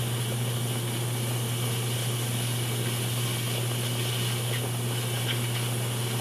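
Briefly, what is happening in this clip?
Steam flowing through a wavy clear hose rig that holds water in its low spots: a steady hiss over a low hum.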